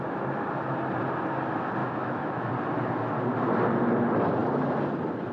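Street traffic: a car engine and tyre noise swelling as a car passes close about three to four seconds in, then fading away.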